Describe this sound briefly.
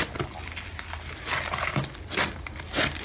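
Jelly slime being squished, folded and stretched by hand, making irregular sticky crackles and clicks.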